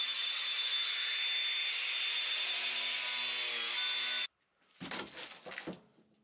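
Cordless power saw cutting through a cardboard box, its motor running steadily with a high whine; the blade is blunt. It stops abruptly about four and a half seconds in, and a few knocks and rustles of cardboard and packaging follow.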